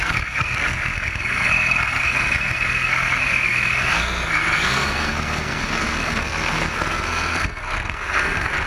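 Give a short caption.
Radio-controlled buggy's motor heard from a camera mounted on the car.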